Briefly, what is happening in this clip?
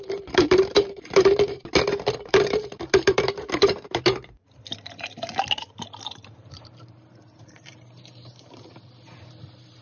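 Liquid poured into a glass with a steady pouring tone that rises slightly in pitch as the glass fills, over many sharp clicks from ice.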